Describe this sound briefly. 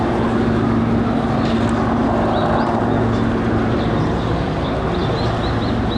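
Steady low drone with a constant hum running through it, with a few faint short high chirps now and then.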